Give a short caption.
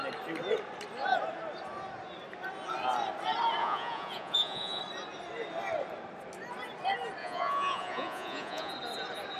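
Wrestling arena ambience: voices shouting from around the mats, with sudden thuds and scattered short high-pitched tones.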